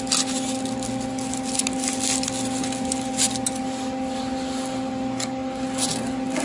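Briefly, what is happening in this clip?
Light, scattered clicks and plastic-bag crinkles as Cleco pliers and spring-loaded Cleco temporary fasteners are handled, over a steady hum.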